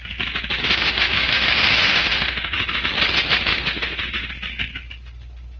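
A fast, dense mechanical clattering that swells to its loudest about two seconds in, then fades away by about five seconds, like something rattling past.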